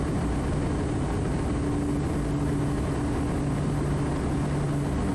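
Quest Kodiak's PT6A turboprop engine and propeller at takeoff power as the plane lifts off the runway: a steady drone with a faint hum underneath.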